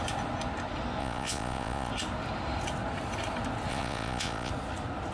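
Light handling noises of a rifle on a sling being put on: faint rustling with a few small clicks of the sling hardware against the rifle, three sharper clicks standing out.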